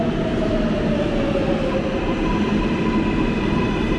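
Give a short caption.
7 train subway cars rolling along the platform: a steady rumble of wheels and motors.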